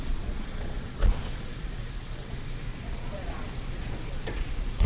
Pl. Forum de Cardeurs / Rue Venel, Aix-en-Provence, Frankreich - evening ambience, walk
early Monday evening ambience at Place de Forum des Cardeurs, short walk into Rue Venel
(PCM D50, OKM2)